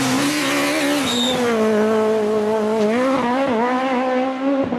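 Peugeot 306 Maxi kit car's 2.0-litre four-cylinder rally engine running hard at high revs. Its note holds high with small rises and falls, and dips and wobbles about three and a half seconds in.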